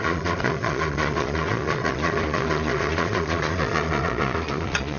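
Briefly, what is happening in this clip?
1915 Kerr Stuart Joffre-class 0-6-0 side-tank steam locomotive running along the line, with steam hiss, rapid rattling and clicking from the engine and wheels.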